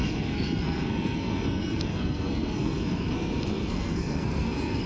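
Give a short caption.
Freight train of open-top goods wagons rolling steadily past at close range: a continuous loud rumble of wheels on rail, with brief faint high wheel squeals now and then.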